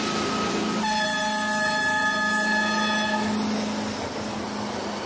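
Passenger coaches of a diesel-hauled train rolling past on the rails, with a train horn sounding a steady blast of about two and a half seconds starting about a second in.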